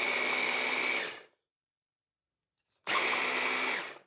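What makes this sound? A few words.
food chopper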